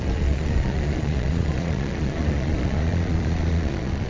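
Steady low rumble of city street traffic, with no single vehicle or voice standing out.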